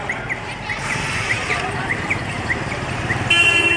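Busy street traffic noise with a regular high squeak repeating about three to four times a second, and a short vehicle horn honk near the end that is the loudest sound.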